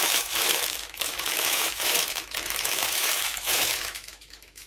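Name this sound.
footsteps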